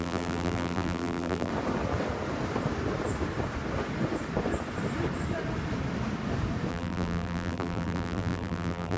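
Passenger train running along the line, heard from an open coach doorway: a steady, loud rumble and rattle of the wheels on the rails.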